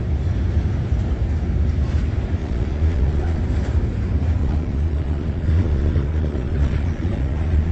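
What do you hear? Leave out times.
Freight train of covered box wagons rolling past: a steady rumble of wheels on rails, with faint clicks as the wheels cross rail joints.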